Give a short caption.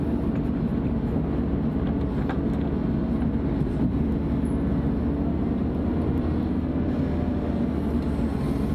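Ponsse Buffalo forwarder's diesel engine running steadily under work, a constant low drone.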